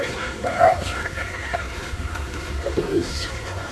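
A chicken clucking a few times: short calls at the start, just under a second in, and again about three seconds in.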